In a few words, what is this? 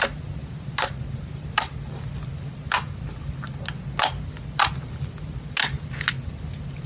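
slime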